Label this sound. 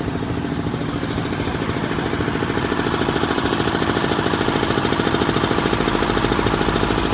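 engine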